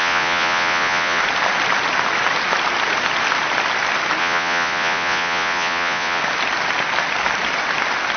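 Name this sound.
applause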